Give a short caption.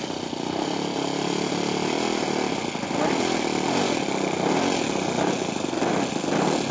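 Saito FG-11 single-cylinder four-stroke gasoline engine on a radio-controlled aerobatic model plane, running at low throttle as the plane taxis in on the grass.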